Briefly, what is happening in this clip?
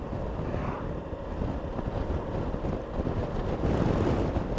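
Wind rushing over the microphone on a moving Yamaha XMAX 300 scooter, with the scooter's single-cylinder engine running steadily underneath.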